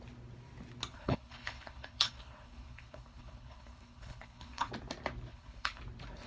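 Scattered soft clicks and taps of close-miked eating and of a plastic water bottle being handled, with a sharp tap about one and a half seconds in and a cluster of taps around five seconds as the bottle is drunk from and its cap screwed back on.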